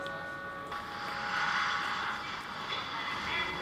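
A vehicle engine running with a steady whine, joined about a second in by a rush of noise that swells and then eases off.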